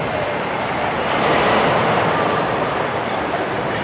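Steady din of a busy indoor amusement hall: a dense wash of crowd noise with a few faint distant voices, swelling slightly in the middle.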